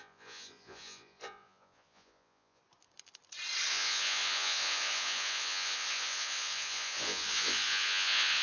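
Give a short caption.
Pork loin and potato chunks frying in a hot cast iron pan.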